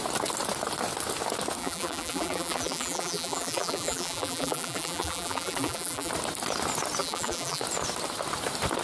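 Footsteps on a wet woodland path of leaf litter, coming closer, over constant irregular tapping of rain drips.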